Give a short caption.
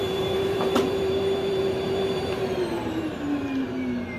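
Rainbow water-filter vacuum cleaner running steadily with a constant whine while vacuuming through its clear visualizer attachment.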